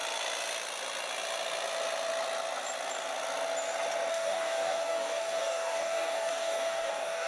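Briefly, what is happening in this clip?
Tracked mine-clearing vehicle with a front mine roller.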